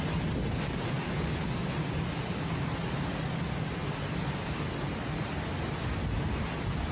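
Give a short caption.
Strong wind and heavy rain of a hurricane: a steady rushing noise with a low rumble of wind on the microphone.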